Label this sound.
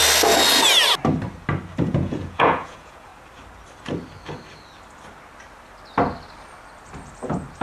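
circular saw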